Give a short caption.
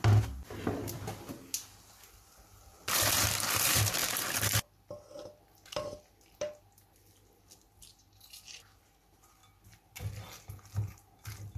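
Kitchen handling sounds: scrapes, clicks and rustles from a silicone spatula in a saucepan, an air fryer oven's tray being pulled out, and chicken wings being coated with a brush in a glass bowl.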